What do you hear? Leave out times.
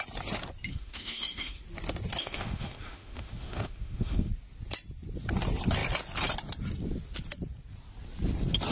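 A woven plastic sack rustling as it is rummaged through, with metal pipe fittings clinking against each other in irregular bursts.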